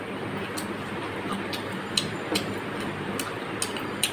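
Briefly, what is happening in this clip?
Close-up chewing and mouth sounds of eating mutton curry and rice by hand: many short, sharp, irregular wet clicks and smacks over a steady low hum.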